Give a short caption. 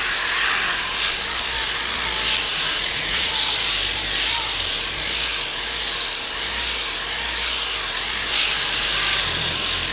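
Abrasive paper sanding cured body filler (Bondo) on a truck body: a steady, scratchy hiss with repeated strokes.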